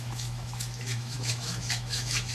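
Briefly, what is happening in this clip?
Toothbrush scrubbing an Italian Greyhound's teeth.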